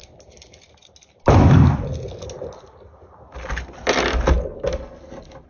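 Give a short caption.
Two loud gunshots at a shooting range.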